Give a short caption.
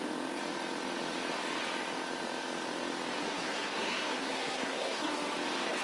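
Nylon tent fabric rustling in a few soft swells as it is unfolded and handled, over a steady mechanical drone.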